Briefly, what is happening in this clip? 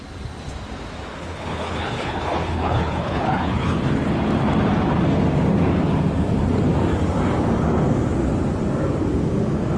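Motor vehicle engine running close by.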